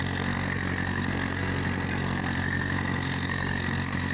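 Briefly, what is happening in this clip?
1952 Ferguson TEA-20 tractor's four-cylinder overhead-valve petrol engine running steadily, heard from the driver's seat.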